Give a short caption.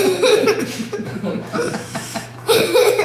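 A girl laughing and giggling in choppy bursts.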